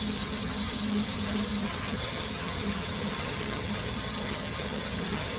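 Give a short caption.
Concrete mixer truck running steadily with a constant low drone while it discharges wet concrete down its chute.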